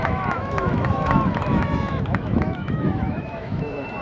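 Several spectators' voices shouting and calling out over one another as runners pass on the track, with no clear words. A thin steady high tone comes in near the end.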